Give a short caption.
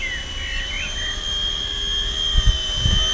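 Carson EC145 fixed-pitch micro RC helicopter in flight, its small electric motors giving a steady high whine that dips and rises a little with the throttle.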